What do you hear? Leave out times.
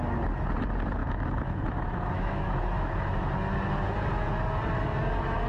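Dirt-track race car's engine running hard at racing speed, heard from on board. It is loud and steady, its pitch wavering slightly.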